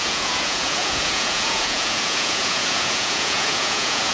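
Waterfall cascading down rock ledges into a pool: a steady, unbroken rush of falling water.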